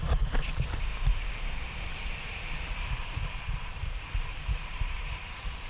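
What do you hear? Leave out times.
Wind rushing over the microphone of a camera on a moving scooter, with the scooter's engine and tyre noise underneath.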